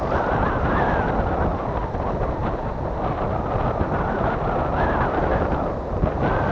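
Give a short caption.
Wind buffeting the microphone of a mini camera mounted on a sport kite's crossbar.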